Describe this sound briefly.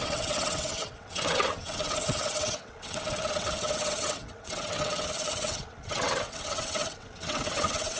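A hand-held turning tool cutting a large wooden blank spinning on an electric wood lathe, a rough rasping scrape in short strokes broken by brief gaps.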